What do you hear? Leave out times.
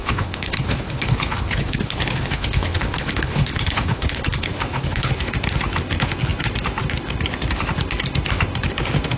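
Typing on an AULA F87 Pro mechanical keyboard fitted with Outemu Silent Peach V2 switches: a steady, continuous run of faint keystroke clicks, kept quiet by the silent switches.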